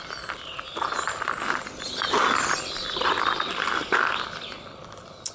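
Garden birds chirping and singing, with a short sharp click near the end.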